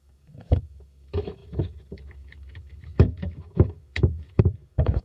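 A string of irregular knocks, thumps and scraping clicks from plastic center-console trim being handled up close while its wiring plug is pushed into its socket.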